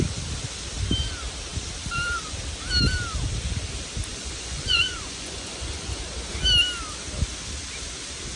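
Bengal kittens mewing: about seven short, high-pitched mews, each a quick rise and fall, one every second or two.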